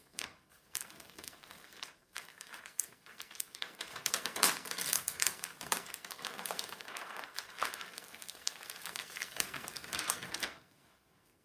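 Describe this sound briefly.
Thick plastic protective film being peeled back from a sticky diamond painting canvas, crinkling and crackling in uneven stretches.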